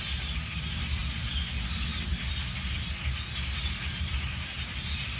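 A large flock of birds calling loudly in the treetops, many overlapping chirps merging into a dense, continuous chatter, over a steady low rumble.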